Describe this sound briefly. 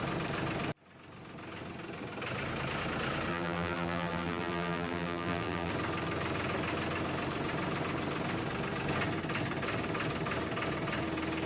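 Crickets chirping with a few sharp clicks as 9-volt batteries are handled.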